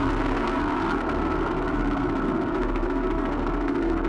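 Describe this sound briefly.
125 cc motorcycle engine running steadily while riding a dirt track, with wind rush.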